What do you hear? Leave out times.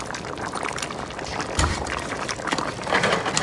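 A spoon stirring a thick okra and palm-oil stew in a metal pot: the liquid sloshes and squelches.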